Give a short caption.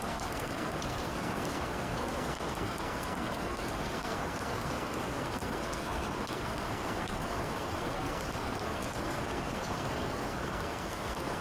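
Steady rain falling, an even hiss with many scattered sharp raindrop ticks.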